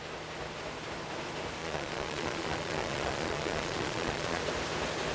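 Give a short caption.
Paddle boat under way.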